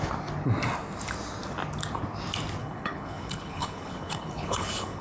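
A person chewing and biting food close to the microphone, with scattered small wet clicks and light crunches.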